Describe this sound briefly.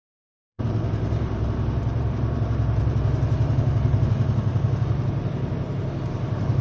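Engine drone and road noise inside a moving vehicle's cab.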